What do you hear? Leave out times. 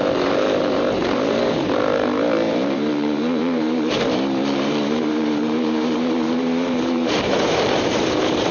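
Enduro motorcycle engine heard close from on board, its pitch climbing as it accelerates and dropping back several times as the rider shifts and brakes, over a steady rush of wind noise.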